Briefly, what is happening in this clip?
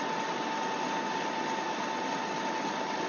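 Tractor engine running steadily while a hydraulic tipping trailer raises its body, with a steady high whine throughout.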